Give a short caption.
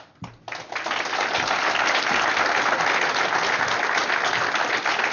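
Audience applauding: a couple of first claps.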